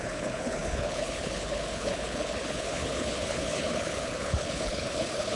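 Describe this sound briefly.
Steady rushing of a fast-flowing river, with a few brief soft knocks here and there.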